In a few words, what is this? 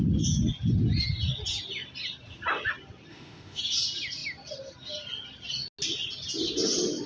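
birds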